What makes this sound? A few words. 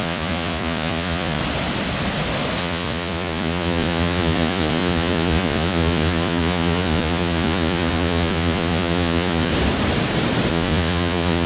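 waterfall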